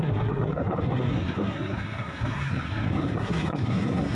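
Wind buffeting the microphone on a moving motorcycle, over the steady running of its engine.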